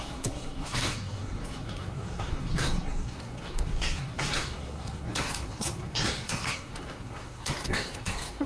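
Old single-cylinder flywheel stationary gas engines running, giving irregular sharp clacks and pops over a low hum.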